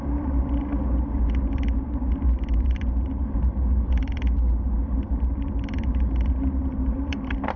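Wind and road rumble on a bicycle-mounted camera's microphone while riding, with a steady low hum and scattered short rattles. A brief falling squeak with a couple of sharp ticks comes near the end.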